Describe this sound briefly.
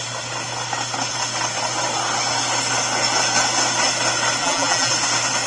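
Freight train boxcars rolling past on the track: a steady noise of steel wheels on rail.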